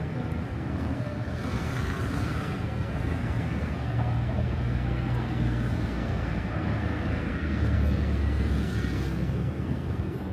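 Road traffic passing: motor vehicles going by with tyre hiss and a low engine hum, swelling through the middle and loudest about three-quarters of the way through.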